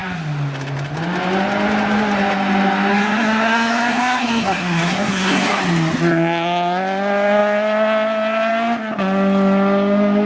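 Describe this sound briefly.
Rally car engine running at high revs on a gravel stage, its pitch dipping and climbing again as the driver lifts and changes gear.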